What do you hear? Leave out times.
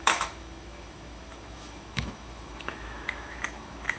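Small clicks and ticks of the brass parts of a Broadside-clone mechanical vape mod being handled and screwed together.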